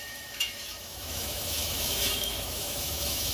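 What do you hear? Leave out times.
Metal spatula clanking and scraping on a large flat griddle as noodles are tossed and stir-fried, over a steady frying sizzle.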